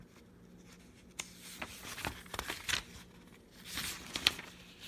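Pages of a paper instruction booklet being turned by hand: a run of paper rustles and crinkles with a few crisp snaps, the sharpest near the end.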